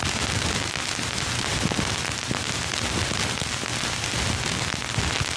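Low, steady static hiss scattered with irregular crackles and pops, like the surface noise of an old record or film soundtrack.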